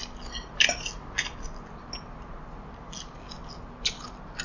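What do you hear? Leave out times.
Close-miked eating of fried rice: chewing and mouth sounds, with a metal spoon and fork clicking and scraping on ceramic plates in many short, scattered clinks.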